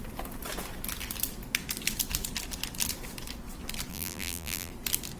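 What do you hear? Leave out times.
Small wrapped candy crinkling as its wrapper is turned and squeezed between the fingers: a run of quick, irregular crackles throughout.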